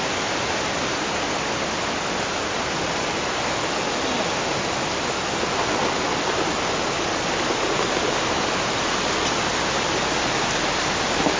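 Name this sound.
creek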